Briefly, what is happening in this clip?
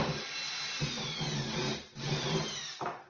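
Cordless drill driving a hole saw through the floor of a vanity cabinet.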